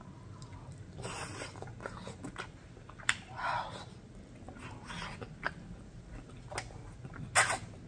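Close-up eating sounds of a person eating saucy black bean noodles: wet chewing and sharp lip smacks, with several short slurps as noodle strands are sucked in, the loudest near the end.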